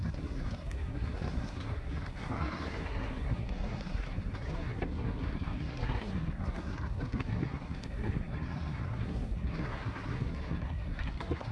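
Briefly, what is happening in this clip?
Wind rushing over a helmet-mounted camera's microphone during a fast downhill mountain-bike descent, mixed with the tyres rolling over a dirt trail and scattered knocks from the bike over bumps.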